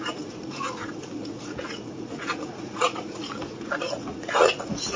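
Metal fork stirring a thick dough of biscuit mix, eggs and milk in a glass mixing bowl: faint, irregular scrapes and clicks of the fork against the glass.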